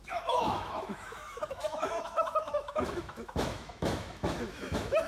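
Men laughing and a voice yelling without clear words, with a few sharp thumps about midway and near the end as a body flops onto the wrestling ring mat.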